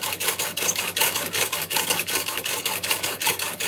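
A bore brush on a cleaning rod stroked rapidly back and forth through a rifle barrel, making an even, rhythmic scraping with faint squeaks. The squeak comes from the copper fouling in the bore and is normal; it fades as the fouling breaks up.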